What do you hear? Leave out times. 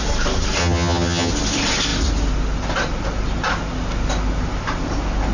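Hand embroidery.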